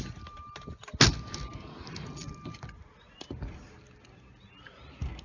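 Stunt scooter wheels rolling on a wooden quarter pipe ramp, with one loud sharp clack about half a second in and two more knocks near the end as the scooter strikes the ramp.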